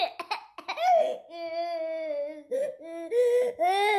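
Toddler crying in a tantrum: a string of high, wavering wails, each a second or less, broken by short catches of breath.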